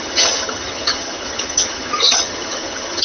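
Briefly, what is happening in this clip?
Close-up eating sounds: wet mouth smacks and chewing clicks from a person eating rice and curry with her fingers. A scattered run of short clicks.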